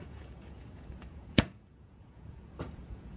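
A single sharp knock about one and a half seconds in, with a fainter tap about a second later, over a steady low outdoor background rumble.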